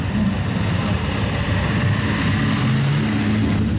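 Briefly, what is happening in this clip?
Engines and exhausts of classic Japanese cars running at low speed as they roll slowly past one after another.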